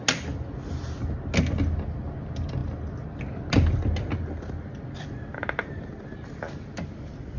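A wooden-framed glass sliding door being unlatched and slid open: a string of clicks and thumps, the loudest about four seconds in, with a short rattle a little later.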